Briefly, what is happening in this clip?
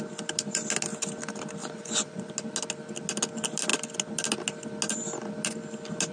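Tamiya scribing tool's blade scraping along a plastic model car body, a quick irregular run of short, faint scratching strokes as it cuts a groove deep enough to break through the plastic.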